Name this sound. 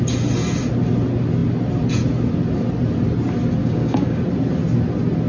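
squeeze bottle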